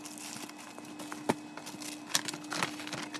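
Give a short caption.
Clear plastic product wrappers crinkling and rustling as they are handled, with irregular small clicks and taps. A faint steady hum runs underneath.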